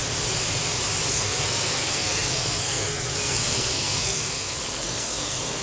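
Compressed-air paint spray gun hissing steadily as it lays down a coat of RM Diamant Top clear coat.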